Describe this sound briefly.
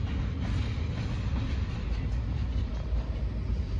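Freight train cars rolling away along the track: a steady low rumble with scattered clicks of wheels passing over rail joints.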